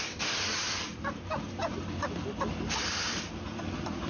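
Nitrous purge valve venting twice in loud hissing sprays, the first about a second long and the second a shorter blast about three seconds in, over a steady idling engine.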